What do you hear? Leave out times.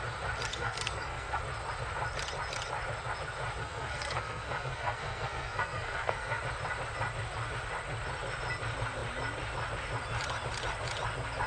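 East Broad Top #15, a 1914 Baldwin 2-8-2 Mikado steam locomotive, working a freight train past at a distance: a steady low rumble of the engine and cars.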